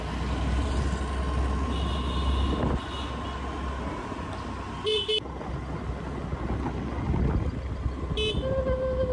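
Wind and road noise rushing over the microphone on a moving scooter, with two short vehicle-horn toots, about four and a half and eight and a half seconds in.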